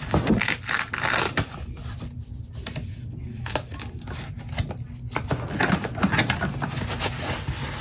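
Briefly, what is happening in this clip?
Cardboard box handled and lifted off the router.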